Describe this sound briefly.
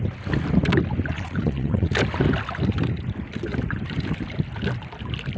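Wind buffeting the microphone on a small boat at sea, an uneven low rumble, with a few sharp clicks and knocks scattered through it.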